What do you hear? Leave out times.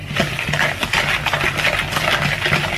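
Wire whisk beating softened butter, sugar and eggs in a plastic bowl, its wires clicking and scraping against the bowl's sides in quick, steady strokes.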